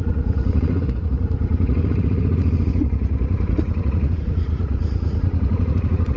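Suzuki cruiser motorcycle engine running at low revs with an even, rapid exhaust pulse as the bike pulls away slowly from a standstill.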